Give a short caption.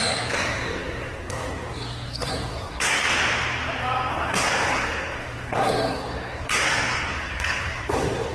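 A jai alai pelota is served and rallied.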